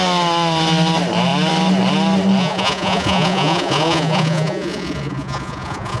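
Two-stroke saw engine revving hard, its pitch wavering up and down as it works through deadwood, then easing off about three and a half seconds in and sliding lower toward idle.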